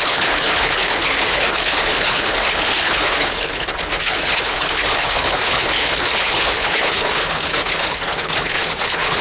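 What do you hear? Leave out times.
A hailstorm pelting a car's roof and windows, heard from inside the car.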